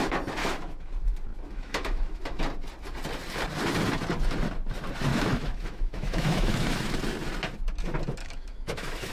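Thin titanium stove-pipe sheet rubbing, scraping and squeaking under leather gloves as it is rolled into a tube and worked along its length, with a sharp metallic click about seven and a half seconds in.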